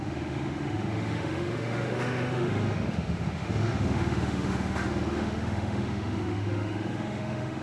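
Hermetic refrigerator compressor running with a steady hum, pulling the suction side down into vacuum.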